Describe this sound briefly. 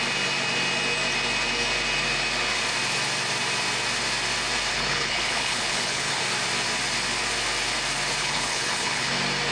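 A hole saw in a drill press cuts through cedar.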